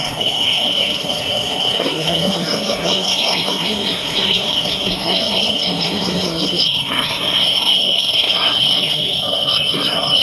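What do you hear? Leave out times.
A steady, high-pitched insect chorus trilling on and on, with birds calling now and then over it.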